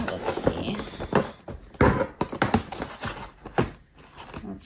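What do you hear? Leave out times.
Handling noise of toys and boxed packaging being moved about in a gift basket.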